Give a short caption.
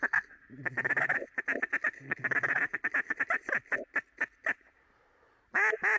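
Old cut-down Olt D-2 duck call blown hard in loud runs of rapid, barking mallard-hen quacks. Several fast runs are broken by short pauses.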